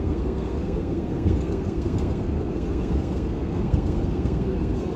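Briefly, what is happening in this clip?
New York City subway 2 train running on elevated track, heard from inside the car: a steady rumble of wheels on rails.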